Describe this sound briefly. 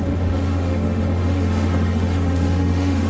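Engine of a small passenger launch running steadily under way: a deep, even drone that holds its pitch throughout, with a hiss of water and wind over it.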